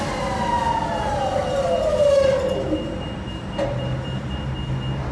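Commercial front-load washing machine winding down from a spin: the motor and drum whine falls steadily in pitch as the drum slows. About four seconds in there is a click, and a low hum follows as the drum turns slowly.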